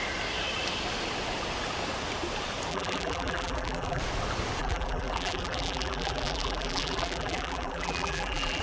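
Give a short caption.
Ambient nature sound of steadily running water, like a stream, with short high bird chirps now and then.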